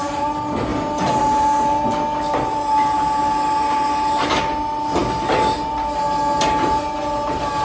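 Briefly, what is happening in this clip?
A tined hay grab on a hydraulic crane arm tearing apart compressed lucerne (alfalfa) bales.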